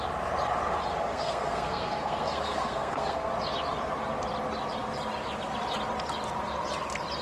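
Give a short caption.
Small birds chirping over a faint steady outdoor background.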